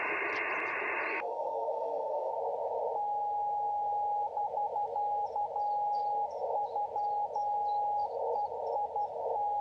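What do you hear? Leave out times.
Single-sideband voice from the QO-100 satellite coming out of an Icom transceiver's speaker.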